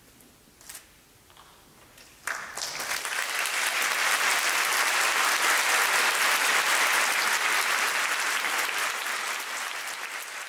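Audience applauding in a concert hall. After a near-quiet hush with a few faint clicks, the applause breaks out about two seconds in, swells to full strength, and begins to fade near the end.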